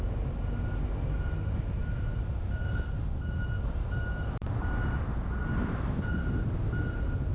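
A reversing alarm on construction machinery beeping steadily, about two beeps a second, over a steady low rumble of wind and road noise.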